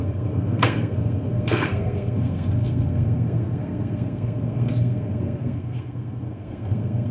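Kitchen handling sounds: two sharp clicks about a second apart near the start, as the gas stove's knob is turned and the tawa handled, then a few lighter taps as roasted puris are set on a plate, over a steady low hum.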